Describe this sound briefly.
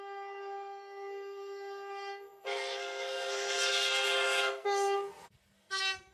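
Train horns sounding a long run of short and long blasts, the pitch changing from blast to blast in the high-low pattern of two-tone horns.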